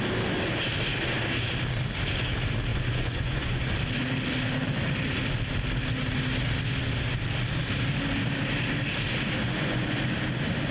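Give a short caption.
Suzuki sports bike's engine running hard at high road speed, buried in loud wind rush. The engine note climbs gently and settles back several times over the ride.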